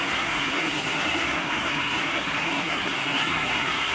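Bus engine running with a steady, even hum.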